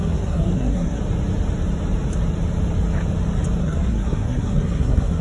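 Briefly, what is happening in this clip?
Engine hum and wet-road tyre noise heard inside a vehicle's cabin while driving in heavy rain.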